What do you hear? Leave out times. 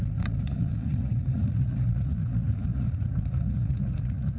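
Steady low rumble of wind on an action camera's microphone and mountain-bike tyres rolling on a gravel forest road.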